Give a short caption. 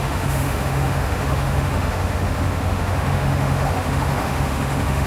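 Crane truck's diesel engine running steadily with a low, even hum while its hydraulic boom lowers a heavy boat.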